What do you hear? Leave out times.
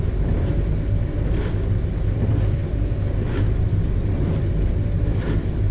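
Dishwasher running mid-cycle: a steady low hum from the pump motor under the wash of spraying water.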